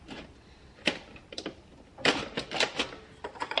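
Coffee pods clicking and clinking against each other and a glass bowl as hands pick through them: scattered sharp clicks, coming quicker in the second half.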